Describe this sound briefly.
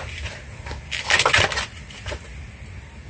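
A metal ladle scooping and scraping cooked rice out of a metal pot and onto a plate: a few light clinks and scrapes.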